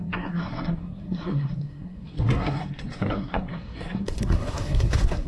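Footsteps and scattered knocks and clunks as a person climbs down the companionway steps onto a plastic toolbox used as a step, over a steady low hum. Heavier low thuds come near the end.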